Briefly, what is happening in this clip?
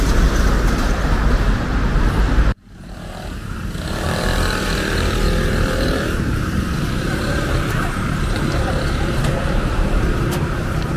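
City street ambience of traffic.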